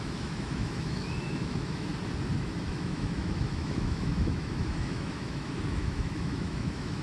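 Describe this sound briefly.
Wind buffeting a phone's microphone over the steady wash of surf breaking on a sandy beach, a constant loud rumble.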